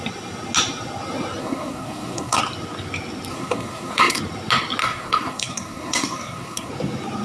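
A plastic spoon clicking against a small stainless steel bowl as it stirs and scoops a liquid dessert. About eight quiet, sharp clicks, most of them bunched in the second half.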